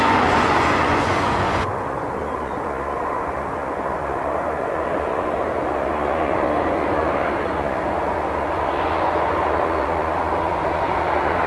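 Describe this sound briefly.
DB class 218 diesel-hydraulic locomotive hauling a train of double-deck coaches.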